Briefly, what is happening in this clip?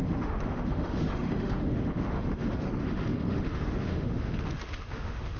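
Mountain bike riding a dirt singletrack: wind buffeting the camera microphone over the tyres rolling on dirt and rock, with frequent knocks and rattles from the bike over bumps.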